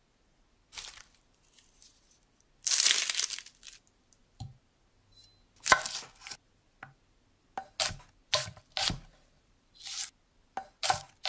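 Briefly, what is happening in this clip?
A string of separate cutting, tearing and scraping sounds, with a few light metallic clinks.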